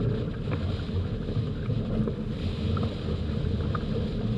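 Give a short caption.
Water rushing and splashing along the hulls of a Hobie Tandem Island trimaran sailing at speed, with steady wind buffeting the microphone.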